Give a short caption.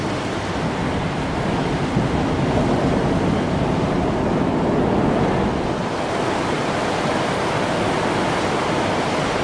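Ocean surf: a steady wash of waves breaking on a beach.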